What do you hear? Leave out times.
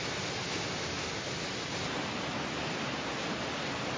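Creek in flood: swollen, turbulent water rushing over falls and through rapids, a steady loud rush of water.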